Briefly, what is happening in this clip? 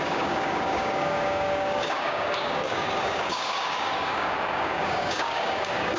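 CNC angle punching line running.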